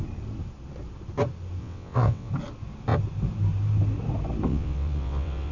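Low steady hum of a car standing still, heard from inside the cabin, with three or four sharp clicks, the loudest about two seconds in.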